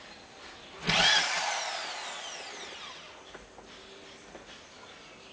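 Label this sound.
power drill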